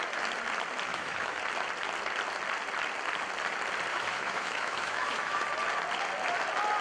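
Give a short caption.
Audience applauding steadily for a curtain call, with a few voices calling out over the clapping.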